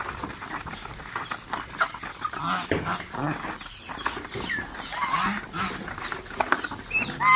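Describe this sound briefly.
Mixed flock of ducks, geese and chickens dabbling at a metal pan, a busy patter of bills clicking and splashing, with chicken clucks throughout.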